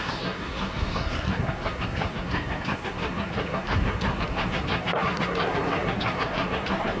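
Heritage steam train running, with a rapid, even series of beats over a steady rumble. A single sharp knock comes about five seconds in.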